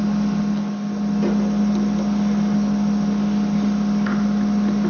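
A steady low hum, with a few faint light clicks as a bearing is fitted by hand into an aluminum fidget spinner.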